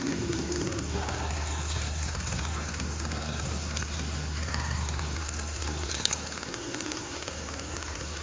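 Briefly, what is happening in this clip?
Outdoor backyard ambience: a steady low hum under a fast, even ticking of insects.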